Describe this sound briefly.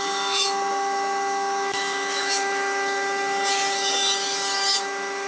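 Handheld plunge router running and cutting a groove in a wooden board, its whine rising and falling in pitch several times as the bit's load changes.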